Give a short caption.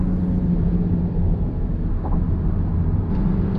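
VW Golf Mk8.5 1.5 eTSI four-cylinder turbo petrol car accelerating.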